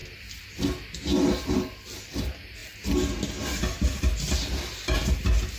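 A hand kneading and pressing down soft, risen yeast dough in a metal bowl: irregular squishing and rubbing, with a few dull thumps about four and a half seconds in.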